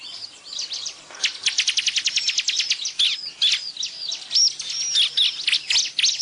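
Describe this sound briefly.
Bar-winged prinia (ciblek) calls in a rapid, noisy chatter of sharp chirps. The chatter comes in long runs broken by short pauses.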